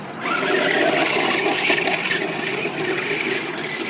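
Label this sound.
RC car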